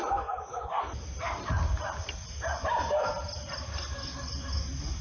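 Night insects trilling steadily, with several short faint pitched calls in the first three seconds and a low rumble under them.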